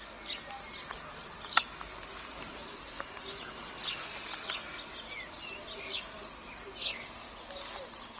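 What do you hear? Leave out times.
Small birds chirping over and over, a fast run of short, high, arched chirps over faint steady background noise.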